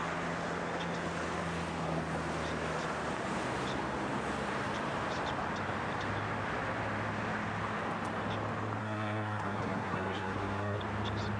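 Road traffic: a steady rush of car noise with a low engine hum, as cars pass along the road.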